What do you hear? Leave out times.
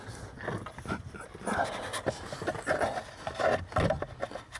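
Hands working plastic clips, brackets and wiring under a VW Golf Mk5 dashboard: irregular rustling, scraping and short clicks that come and go in bunches, with heavy breathing.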